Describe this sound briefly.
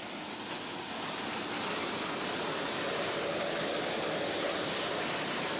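Vardhman crop thresher running while crop is fed into it.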